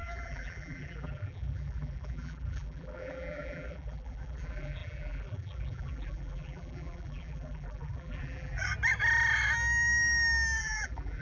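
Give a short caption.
Chickens clucking and calling in short bursts.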